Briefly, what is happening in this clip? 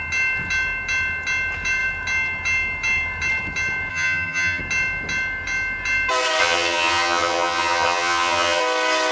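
Railroad crossing bell ringing steadily.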